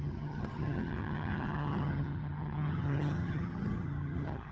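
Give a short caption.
Road traffic going by on the street, vehicles passing one after another.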